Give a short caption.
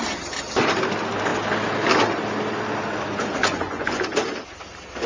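Ladder-lift truck running its lift, the motor and winch driving the platform along the ladder boom with metallic rattling and clicks.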